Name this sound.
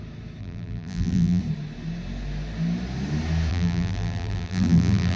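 car engine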